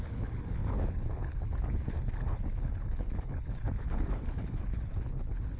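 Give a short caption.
Wind buffeting the camera microphone while a Haibike DH 9.0 electric mountain bike rides a dry dirt singletrack, with tyre noise on the dirt and frequent small clicks and rattles from the bike.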